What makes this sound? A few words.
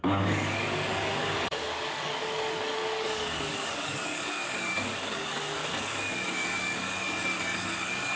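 table saw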